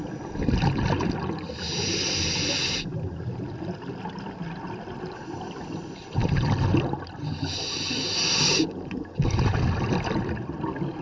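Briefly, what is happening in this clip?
Scuba diver breathing through a regulator underwater.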